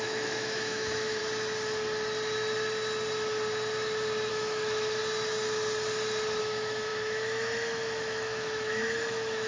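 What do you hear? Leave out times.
Vacuum cleaner running steadily, its narrow nozzle worked over the fur of a taxidermy tiger: a steady motor whine over airy suction hiss. The whine wavers slightly in pitch a few times.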